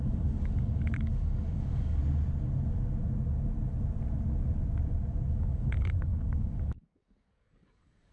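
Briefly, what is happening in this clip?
A car driving along a road, heard from inside the cabin: a loud, steady low rumble of engine and road noise with a few faint clicks.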